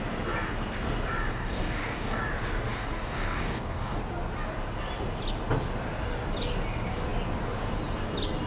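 Crows cawing over and over for the first few seconds, then quick, high bird chirps, over steady outdoor background noise. There is a single light click a little past halfway.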